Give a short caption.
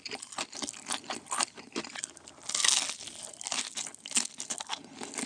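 Close-miked eating sounds: a crisp hash brown waffle with melted cheese and bacon being bitten and chewed.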